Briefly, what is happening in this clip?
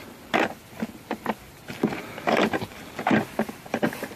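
Handling noise from kidding supplies: an irregular run of short clicks, knocks and rustles, like small plastic items being picked up, opened and set down.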